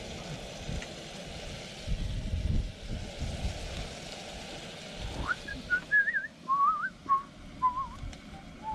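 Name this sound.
frying pan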